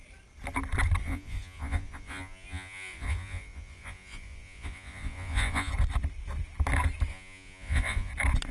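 Low rumble and irregular knocks from an action camera being handled and carried about, rubbing and bumping in its mount, with people's voices in the background.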